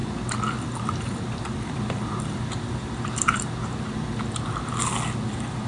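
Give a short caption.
Close chewing and biting of toasted raisin bread: crunchy bites and small wet mouth clicks scattered through, over a steady low background hum.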